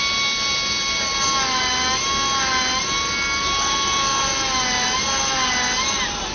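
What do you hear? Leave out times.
Pneumatic pen-style grinder abrading denim jeans to make a distressed design.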